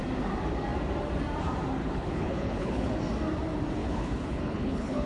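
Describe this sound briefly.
New York City Subway R46 transfer train running through a station without stopping: a steady rumble of wheels on the rails, with a faint tone wavering in the background.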